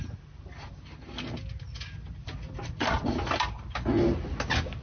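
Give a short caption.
Scattered sharp clicks and knocks of hand work on the wheel speed sensor harness brackets in a car's wheel well.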